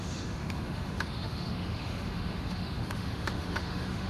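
Outdoor background: a steady low rumble with faint, scattered bird chirps and a few soft clicks.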